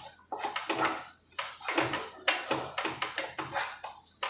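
Flat spatula scraping and stirring a thick coconut and milk-powder mithai mixture around a kadhai, in quick repeated strokes about two to three a second.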